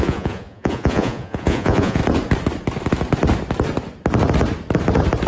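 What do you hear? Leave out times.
Ground-level firework barrage.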